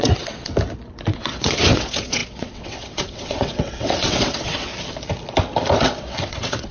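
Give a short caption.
Plastic wrappers of trading-card packs crinkling and rustling as the packs are handled and stacked on a desk. A few sharp knocks come as packs are set down.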